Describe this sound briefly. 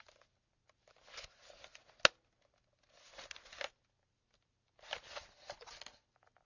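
A camera being handled, faintly.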